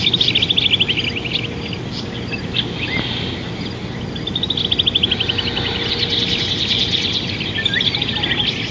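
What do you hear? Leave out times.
Birds calling.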